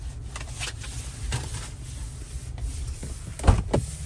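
Rubbing and rustling of a handheld phone being moved around inside a car's cabin, over a steady low rumble, with scattered clicks and a loud knock near the end.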